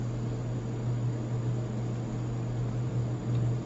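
Steady low hum with faint hiss, the background noise of a call or recording setup with no other sound.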